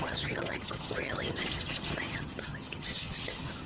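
Latex gloves rubbing and sliding against each other close to a microphone, with short squeaks that glide up and down in pitch in the first couple of seconds and a soft hissing rub about three seconds in.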